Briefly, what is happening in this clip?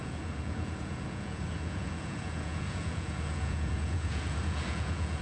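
Diesel freight locomotives running as the train pulls slowly through. Their deep engine rumble grows a little louder as the lead unit nears.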